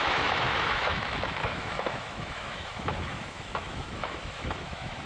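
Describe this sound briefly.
Aerial firework shells bursting in a continuous barrage of bangs and crackle.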